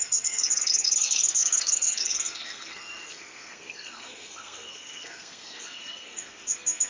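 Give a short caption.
Wild birds calling in a wetland forest.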